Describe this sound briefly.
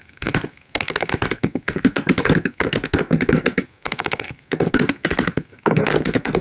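Rapid clicking and tapping of a laptop keyboard, in dense runs.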